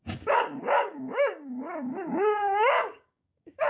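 A dog "talking": a run of wavering, howl-like yowls and short barks for about three seconds, ending in a longer call that rises in pitch, then one more short call near the end. It is her vocal begging for bacon.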